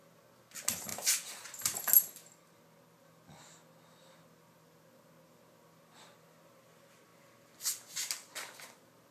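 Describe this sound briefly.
Bulldog snorting and huffing through its nose in loud, noisy bursts.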